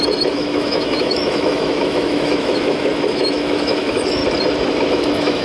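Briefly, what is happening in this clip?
Scale RC Liebherr 960 SME hydraulic excavator running, a steady hum with mechanical whirring as its tracks drive it onto a low-loader trailer.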